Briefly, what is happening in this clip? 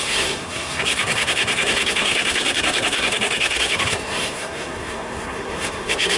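A small folding saw cutting across a thin stick to shape a wedge.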